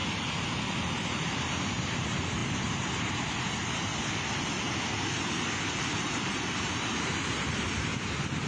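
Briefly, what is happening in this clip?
Muddy floodwater from a river in spate rushing steadily over the ground and across a road.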